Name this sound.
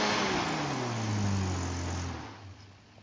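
SUV engine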